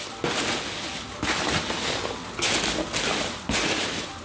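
Hands rummaging inside a cardboard shipping box, rustling the cardboard and the packing. The rustle comes in several sudden bursts about a second apart.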